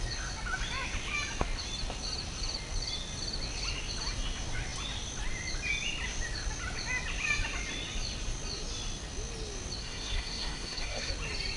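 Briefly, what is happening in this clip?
Wild birds calling in tree canopy: scattered high chirps and twitters.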